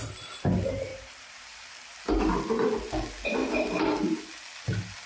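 Potato sagu cooking in a steel kadai on a gas stove, a steady sizzling hiss of the simmering curry. A sharp clink comes near the start and another about four seconds in.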